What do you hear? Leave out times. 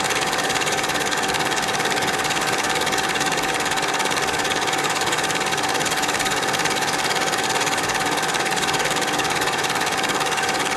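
Super 8mm film projector running.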